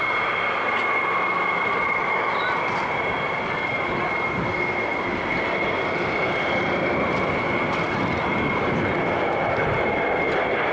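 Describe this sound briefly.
Airplane engines running.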